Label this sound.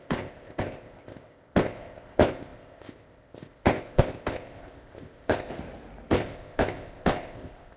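fireworks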